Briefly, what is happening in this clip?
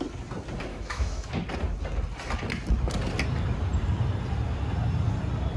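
Apartment creaking and rattling in earthquake shaking: the window frame and fittings give off irregular creaks and clicks.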